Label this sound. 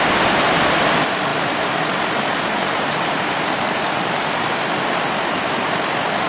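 rain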